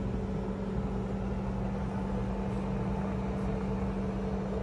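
Induction cooktop running under a steamer pot: a steady low electrical hum with a second, higher tone and an even hiss.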